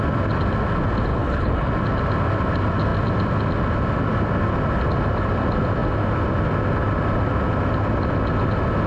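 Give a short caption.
Triumph Speed Triple 1050's three-cylinder engine running at a steady cruise.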